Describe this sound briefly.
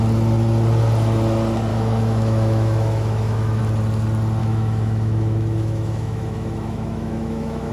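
Zero-turn riding lawn mower's engine running at steady mowing speed, a continuous drone with its blades cutting wet grass.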